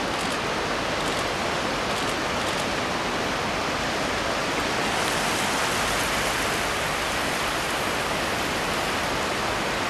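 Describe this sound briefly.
Sea surf washing over a rocky shore.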